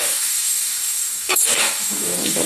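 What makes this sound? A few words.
cookware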